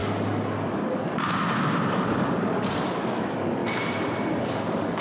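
Honor guards' drill during a changing of the guard: five sharp cracks of boots and rifles striking a stone floor, a second or so apart, each ringing on in a large echoing hall. A faint steady hum runs underneath.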